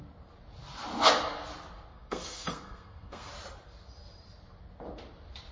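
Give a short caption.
Steel plastering trowel scraping stiff filler along a wall-to-ceiling angle and off a hawk. There are several scraping strokes.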